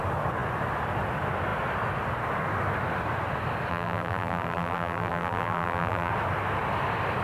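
Steady outdoor background noise: an even, continuous rumble with no distinct events.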